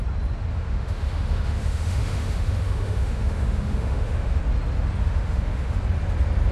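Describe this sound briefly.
A steady low rumble with a noisy haze above it, slowly growing louder, with a few faint scattered held tones. It is an ambient field-recording-like bed.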